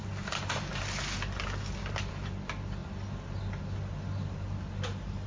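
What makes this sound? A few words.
spoon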